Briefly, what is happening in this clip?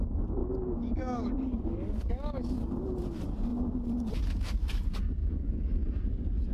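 Wind buffeting the microphone on open lake ice.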